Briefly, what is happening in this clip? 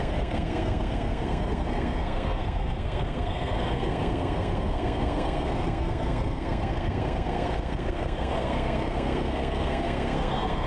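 Go-kart engine running hard at racing speed, its pitch rising and falling as the kart accelerates and slows through corners, with heavy wind rumble on the onboard microphone.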